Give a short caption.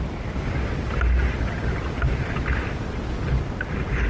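Canoe being paddled on calm water.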